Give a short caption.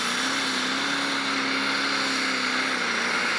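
Pro Stock pulling tractor's turbocharged diesel engine running at full power, pulling a weight-transfer sled down the track.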